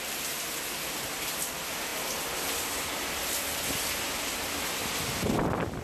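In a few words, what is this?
wind and rain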